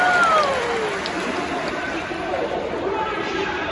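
A stadium public-address announcer's voice reading out the starting lineup, with one long drawn-out call that falls in pitch in the first second, over the steady murmur of a sparse crowd.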